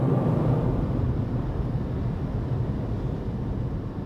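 Steady low rumble of road and engine noise inside a moving car's cabin, easing slightly toward the end.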